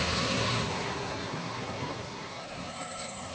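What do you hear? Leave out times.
Front-loading garbage truck with a carry-can cart arm collecting curbside bins: its diesel engine runs throughout while the arm grabs and tips the carts with a series of sharp clanks and knocks.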